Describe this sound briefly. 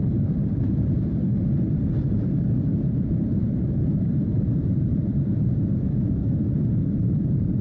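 Jet airliner's engines at takeoff power heard from inside the cabin: a loud, steady rumble through the takeoff roll and liftoff.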